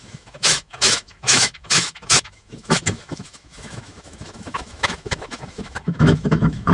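Workshop knocking: about six sharp, loud knocks in quick succession, then lighter clicks and clatter, and a louder scraping rush near the end.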